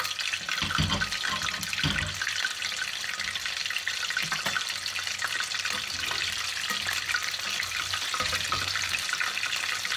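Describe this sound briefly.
Battered pieces of salt cod (baccalà) deep-frying in a steel pot of oil, giving a steady crackling sizzle.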